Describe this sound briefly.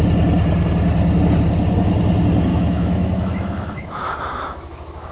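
Motorcycle engine running steadily at low speed, with an even beat of firing pulses.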